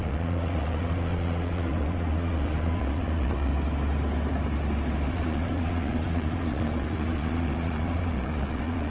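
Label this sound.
diesel engine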